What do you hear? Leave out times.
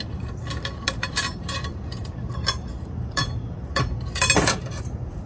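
Stainless steel wire trivet rack clinking and knocking against a ceramic plate as the cooked spaghetti squash halves are worked off it. Irregular light clinks.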